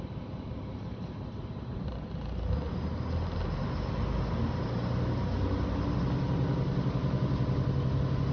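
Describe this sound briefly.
Diesel railcar's engine idling steadily while the train stands still, heard from inside the carriage.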